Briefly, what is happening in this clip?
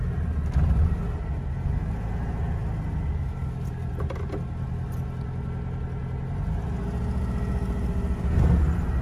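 Classic VW Beetle's air-cooled flat-four engine running while driving, heard from inside the cabin.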